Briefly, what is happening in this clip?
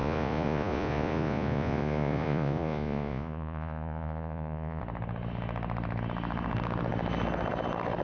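PZL-Świdnik Mi-2 helicopter in display flight: the high whine of its two GTD-350 turboshaft engines over the main rotor. The sound swells and fades, and the whine's pitch drifts as the helicopter passes.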